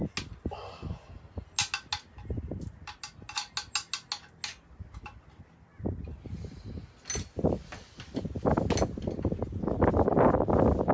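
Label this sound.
light fitting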